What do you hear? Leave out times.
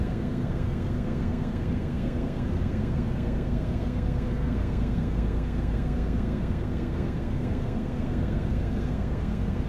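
Nissan Diesel UA city bus's diesel engine and road noise as heard inside the cabin: a steady low drone while the bus runs along at an even pace, with no gear changes, stops or other events.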